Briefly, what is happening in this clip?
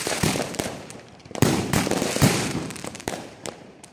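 An 88-shot 50 mm (2-inch) mortar firework cake firing: shells launch and burst in quick succession, a steady stream of loud bangs with a crackling hiss of stars between them.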